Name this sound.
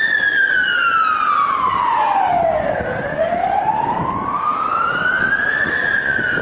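police siren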